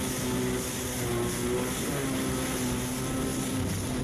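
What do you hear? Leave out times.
Kawasaki 650SX stand-up jet ski's two-stroke twin engine running steadily at speed, over the hiss of spray and water rushing past the hull.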